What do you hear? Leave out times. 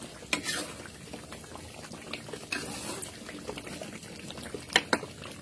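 Metal spatula stirring chicken in a wok of simmering rendang sauce. It scrapes and knocks against the pan now and then.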